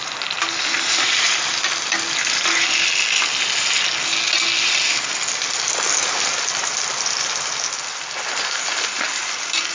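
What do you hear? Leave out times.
Food frying in a pan.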